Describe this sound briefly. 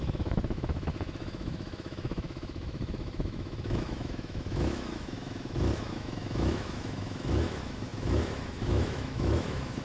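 Zontes 350 R1 motorcycle engine, a single-cylinder, idling and being revved through its exhaust.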